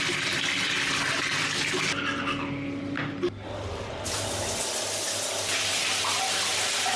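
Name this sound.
running water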